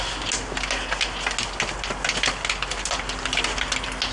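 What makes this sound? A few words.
hand slaps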